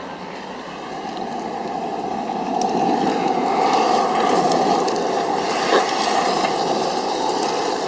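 Freeline skate wheels rolling on asphalt: a steady rolling rumble that grows louder over the first few seconds, with one sharp click about six seconds in.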